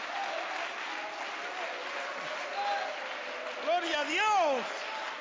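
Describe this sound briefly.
Congregation applauding and calling out praise in many overlapping voices.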